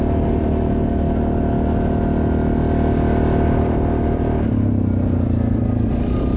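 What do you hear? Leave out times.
ATV engine running under way at a steady cruising pace.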